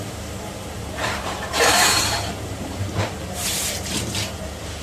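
Masala frying on a low gas flame in an aluminium pressure cooker: two short bursts of sizzling, the louder about two seconds in, over a steady low hum.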